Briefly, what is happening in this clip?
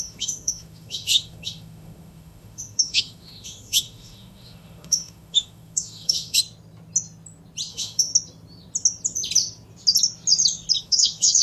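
Saffron finch singing.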